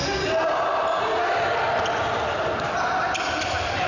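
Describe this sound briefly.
Indoor futsal play in an echoing sports hall: ball kicks and bounces on the wooden court, many short high shoe squeaks, and players shouting.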